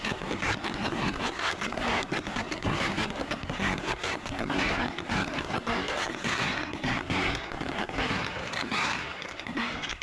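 Aerial fireworks display: a dense, continuous barrage of shell bursts and crackling reports, the bangs following one another rapidly and overlapping, thinning a little near the end.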